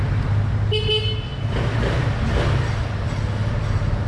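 Kymco Like 150i scooter's single-cylinder engine running with a steady low rumble, and a short horn beep about a second in.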